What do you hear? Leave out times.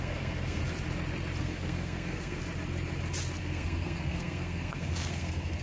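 John Deere 3350 tractor's diesel engine running steadily under heavy load, straining to tow a stuck forage truck out of soft, wet ground with a chain.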